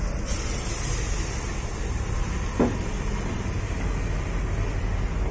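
Steady low background rumble with one short knock almost three seconds in.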